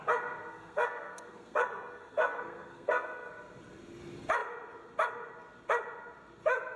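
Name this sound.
dog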